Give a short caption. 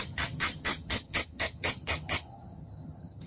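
Abrader rubbed quickly back and forth along the edge of a jasper preform, grinding the edge to prepare it for pressure flaking.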